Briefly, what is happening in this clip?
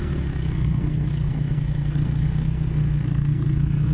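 Motorcycle engine running steadily under way, heard from the moving bike.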